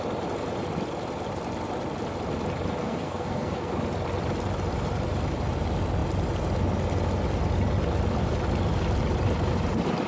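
Fishing boat engine running steadily, with water rushing along the hull; its low rumble grows louder in the second half.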